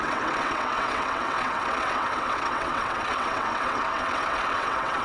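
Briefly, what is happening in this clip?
Metal lathe running at about 200 RPM while a parting tool cuts into the spinning workpiece.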